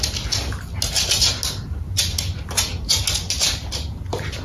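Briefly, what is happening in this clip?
Two small dogs, a Westie and a Maltipoo, wrestling on a hard floor: their claws click and scrabble on the boards in quick, irregular runs.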